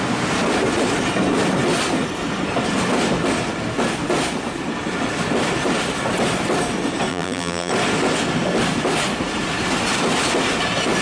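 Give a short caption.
Diesel-hauled express passenger train passing close at speed over a level crossing.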